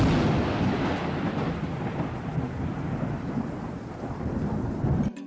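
Thunderclap with rain: a sudden loud crack, then a long rolling rumble over steady rain hiss that slowly eases. Near the end it cuts off abruptly and gives way to a brief low steady tone with a few sharp clicks.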